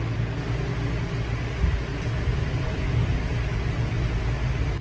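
Steady low mechanical hum with an even hiss over it, like a motor running in the background; it thins and drops slightly in level near the end.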